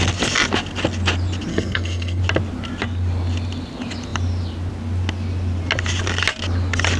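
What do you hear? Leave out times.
Someone moving about among piled metal and glass street lanterns.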